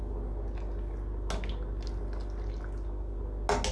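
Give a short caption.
Pot of water at a boil with pasta in it, bubbling and sloshing as a silicone spoon stirs it, over a steady low hum.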